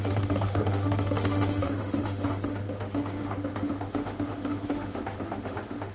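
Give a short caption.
Motor-driven meat grinder running with a loud steady hum while its auger crushes whole eggs and forces the wet mash through the plate.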